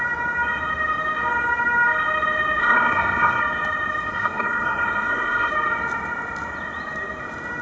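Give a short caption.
Two-tone emergency-vehicle siren, alternating steadily between a high and a low note.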